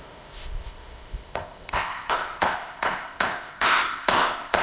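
A series of about nine sharp wooden knocks, roughly two to three a second, starting about one and a half seconds in, as two dowelled boards are knocked together to close a dowelled butt (widening) joint.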